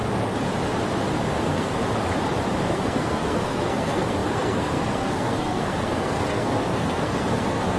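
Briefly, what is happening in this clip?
Creek whitewater cascading over a low rock ledge in rapids: a steady, unbroken rush of water.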